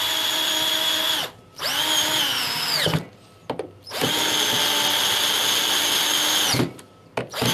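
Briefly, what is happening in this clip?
Cordless drill driving screws into the fridge's top hinge.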